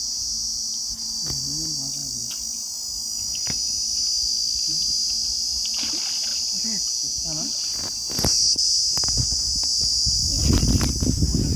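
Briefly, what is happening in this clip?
A steady, high-pitched chorus of insects trilling.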